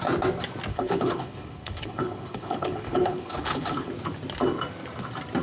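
Phillips screwdriver backing out the small screws that hold the surface igniter to a gas range's burner base: a string of light, irregular clicks and taps of metal on metal, the sharpest about a third of half a second in.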